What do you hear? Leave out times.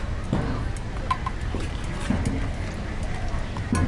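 Steel spoon clicking and scraping against a stainless steel bowl while stirring biscuit crumbs with milk, with a few scattered clicks over a low background rumble.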